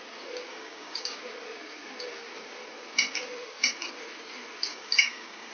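Light, scattered clicks and taps of small metal parts being handled on a bench mini mill, about half a dozen over a few seconds, over a faint steady hum.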